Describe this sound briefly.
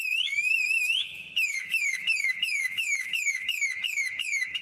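Maruti Suzuki Ertiga's anti-theft alarm siren sounding as jump-start cables restore power to its dead battery. It cycles through tones: a warbling tone that sweeps up again and again.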